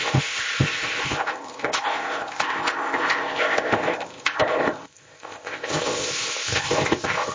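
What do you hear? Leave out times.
Hot oil sizzling and frying in a large metal cooking pot while it is stirred.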